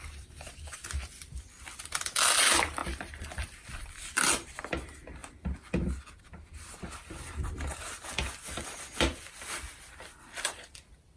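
Hook-and-loop wrist strap of a goalkeeper glove ripped open with a loud tear about two and a half seconds in, followed by several shorter scratchy rips and rubbing as the glove is pulled onto the hand and the strap is worked.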